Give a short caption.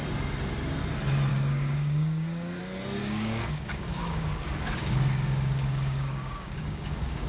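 Drift car engine heard from inside the cabin, revving hard and repeatedly climbing in pitch and falling back as the car is held in a slide.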